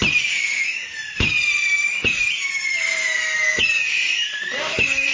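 Whistling fireworks going off: five sharp launch pops about a second apart. Each pop is followed by a shrill whistle that slides slightly down in pitch, and the whistles overlap.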